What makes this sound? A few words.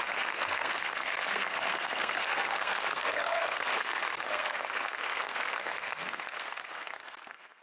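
audience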